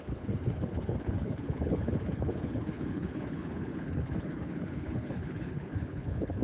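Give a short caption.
Class 08 diesel shunter's English Electric six-cylinder engine running as the locomotive moves, a steady low rumble.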